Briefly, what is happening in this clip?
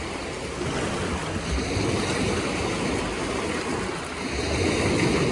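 Small sea waves washing over shoreline rocks.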